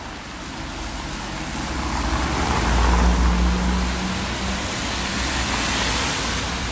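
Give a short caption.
Steady rain falling on a wet city street.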